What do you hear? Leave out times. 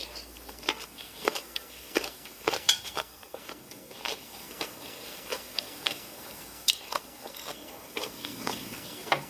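Close-up eating sounds: crisp, irregular crunching and chewing of raw cucumber and fresh vegetables.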